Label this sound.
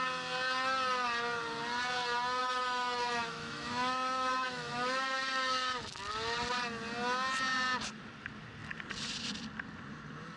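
snowmobile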